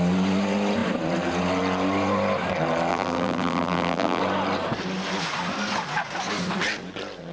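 Mitsubishi Lancer Evolution rally car's turbocharged four-cylinder engine revving hard at stage speed, its pitch dipping and climbing again with gear changes. From about four and a half seconds in, the engine note turns rough with sharp crackles, then fades away near the end.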